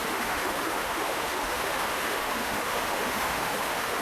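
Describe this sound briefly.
Steady rush of running river water, with a few soft low rumbles beneath it.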